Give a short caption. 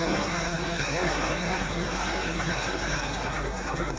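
Log saw machine running with a steady mechanical hum, a few constant tones over an even whirring noise.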